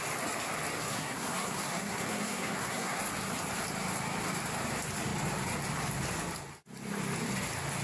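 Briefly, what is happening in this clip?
Light, steady rain falling on pavement and roofs.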